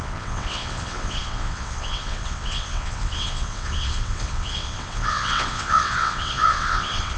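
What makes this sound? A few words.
crow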